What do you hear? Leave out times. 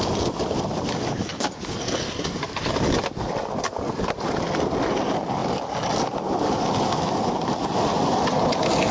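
Skateboard wheels rolling over pavement and tiles, broken by sharp cracks of tail pops, board clacks and landings over several tricks.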